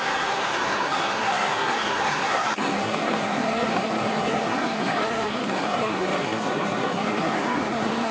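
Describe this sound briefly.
Engine of an off-road side-by-side running under way on a dirt trail, heard from on board, its pitch rising and falling with the throttle.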